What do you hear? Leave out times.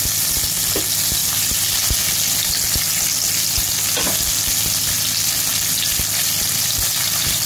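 Halved red onions, tomatoes and chillies sizzling in hot oil in a non-stick wok, the frying hiss growing louder as more pieces go in. A few short knocks as pieces are set down in the pan.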